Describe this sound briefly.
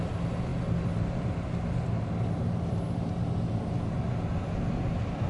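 Diesel engine of a Sany SR205 rotary piling rig running steadily under load as the crawler rig travels, a constant low drone.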